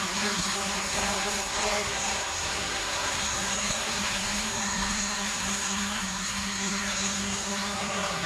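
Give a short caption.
Quadcopter drone's propellers and motors buzzing with a steady whine, the pitch wavering up and down a few times as it manoeuvres.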